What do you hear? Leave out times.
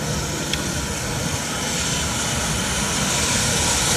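EF210 electric freight locomotive hauling tank wagons as it approaches.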